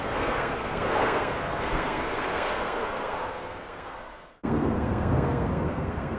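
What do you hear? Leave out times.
Jet airliner engines passing, a loud rushing roar that swells and shifts in pitch, with wind noise.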